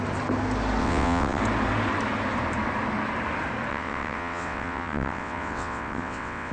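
A car driving past on the street: engine rumble and tyre noise peak about half a second in, then slowly fade away. A sharp click comes just after the start and another about four and a half seconds in.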